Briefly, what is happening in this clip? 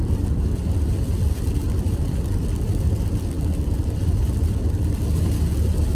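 Steady road noise heard inside a moving car on a wet highway: a low rumble of engine and tyres.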